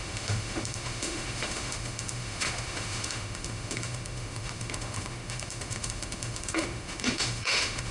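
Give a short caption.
Laptop keyboard typing: scattered light key clicks.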